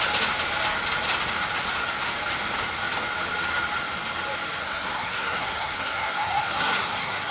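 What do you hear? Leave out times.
Resort tram driving along paved paths, heard from its back seat: steady rolling noise with a constant two-note whine and occasional clicks and rattles.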